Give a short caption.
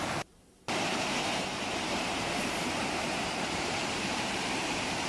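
Small rocky woodland stream rushing over stones: a steady, even rush of water.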